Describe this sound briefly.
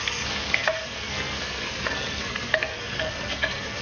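Red chili paste frying in hot oil in a pan: a steady sizzle dotted with sharp crackles and pops.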